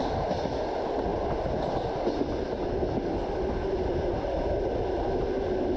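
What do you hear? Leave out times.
Passenger train running along the line, heard from inside a compartment coach: a steady rumble of wheels on rails.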